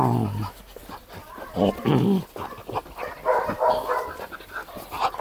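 Dog giving several short vocal sounds, the first sliding down in pitch, while jumping at and tugging on a trainer's bite pillow.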